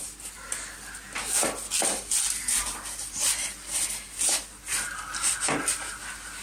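Kitchen knife sawing through a baked puff-pastry-wrapped stuffed pork loin on a plastic cutting board: irregular scraping strokes, with a few sharp knocks scattered through.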